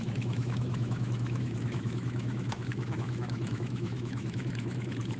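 Maytag top-loading washing machine agitating a load of wet laundry: a steady motor hum under water sloshing in the tub. The machine is running slow, which the owner thinks may be a loose belt.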